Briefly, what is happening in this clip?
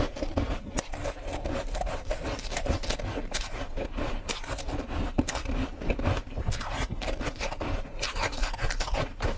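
Close-miked chewing of a mouthful of soft, powdery ice: dense, continuous crunching with no pauses.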